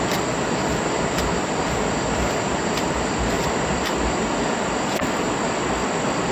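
Steady high-pitched insect trilling, like crickets, with two sharp clicks about three and a half and four and a half seconds in, the second louder.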